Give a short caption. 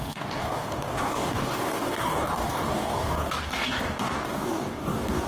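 Skateboard wheels rolling over granite and concrete, broken again and again by the sharp clacks of boards popping and landing.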